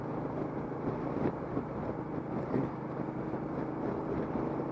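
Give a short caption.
Royal Enfield Meteor 350's single-cylinder engine running at a steady cruise, with wind and road noise.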